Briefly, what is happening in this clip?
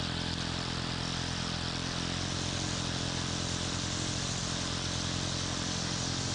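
Gas string trimmer engine running at high throttle while the line cuts grass along a sidewalk edge, its pitch shifting a couple of times.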